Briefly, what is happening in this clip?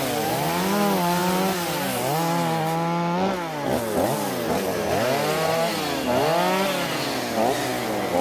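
Two-stroke chainsaw carving into a wooden log, its engine revving up and down over and over as the throttle is worked through short cuts, with a few briefly steady stretches.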